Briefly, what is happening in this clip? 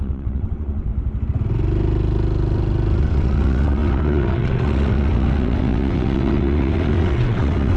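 Honda Super Cub C125's 125 cc single-cylinder four-stroke engine and exhaust while riding, heard together with wind and road noise.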